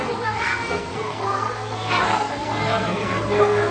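Children's voices: excited chatter and calls from several kids, over a steady low hum.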